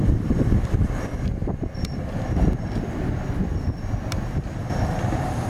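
Wind buffeting the microphone with a heavy, uneven low rumble. Faint, high, repeated chirps of crickets and grasshoppers sound underneath, and two sharp clicks come near the middle.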